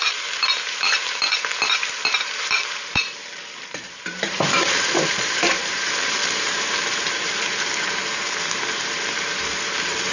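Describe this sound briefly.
Diced onions frying in hot oil with cumin seeds in a stainless steel pot, stirred with a spatula.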